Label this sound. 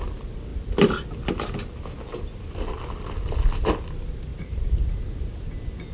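handling noise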